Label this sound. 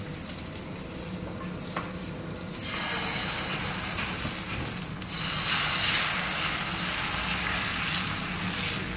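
frying food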